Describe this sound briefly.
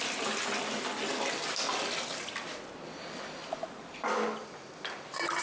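Rustling of leafy plants being handled and cut.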